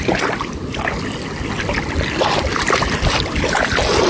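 Shallow water sloshing and splashing around a person wading, with a low wind rumble on the microphone and scattered small splashes.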